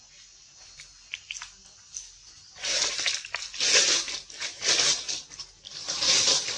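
Rustling, crackling noise in four loud bursts about a second apart, starting about three seconds in, like leafy branches being jostled, over a steady high insect drone.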